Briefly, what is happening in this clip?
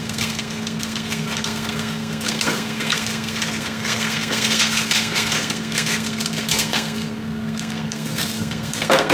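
Parchment paper crinkling and rustling as it is cut to size with scissors and handled.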